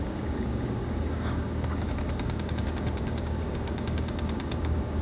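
A cockatoo tapping the car's side window with its beak in two quick runs of clicks, about ten a second, around the middle, over the steady low hum of the carwash heard from inside the car. A short squeak near the end.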